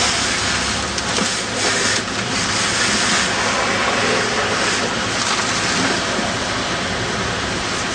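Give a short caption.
Steady hissing of a fire hose spraying water onto a burning car, the water flashing to steam on the hot wreck, with an engine humming steadily underneath.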